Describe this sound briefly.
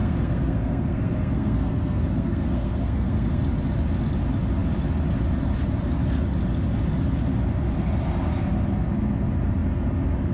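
Recovery dozer's diesel engine running steadily with a deep, constant rumble.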